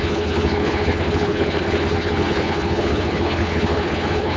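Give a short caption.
Turbocharged engine of a Ford Fiesta rallycross car idling steadily.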